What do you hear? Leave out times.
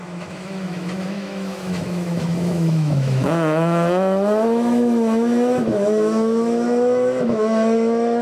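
Toyota GT86 rally car's flat-four engine at full stage pace.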